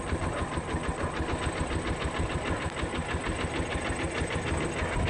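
A small engine running steadily, with a fast, even mechanical rhythm.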